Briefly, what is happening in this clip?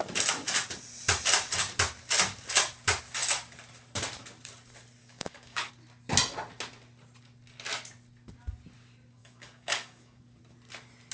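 Many sharp clicks and clacks in irregular clusters, over a faint steady hum.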